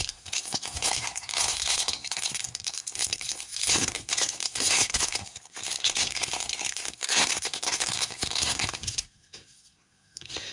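Wrapper of a 1994 Topps Series 2 baseball card pack being torn open and crinkled by hand, a crackling rustle with a few brief lulls that stops shortly before the end.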